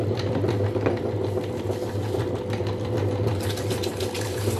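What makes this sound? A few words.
meat grinder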